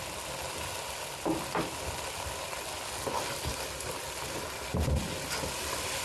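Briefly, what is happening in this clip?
Vegetable masala sizzling in a nonstick pot while a wooden spatula stirs and scrapes through it, with a few knocks of the spatula against the pot.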